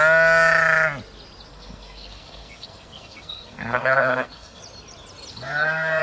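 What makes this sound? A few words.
sheep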